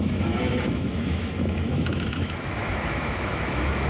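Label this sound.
traffic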